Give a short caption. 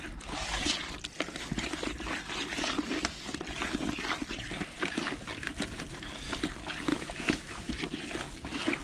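Hand squeezing and stirring wet fishing groundbait in a plastic bucket: a continuous run of irregular wet squelches and slaps. The dry bleak groundbait has just been flooded with an equal volume of water and is soaking it up, turning into a mush.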